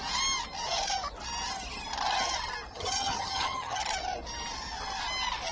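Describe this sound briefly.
A large flock of common cranes calling: many trumpeting calls overlapping one another without a break.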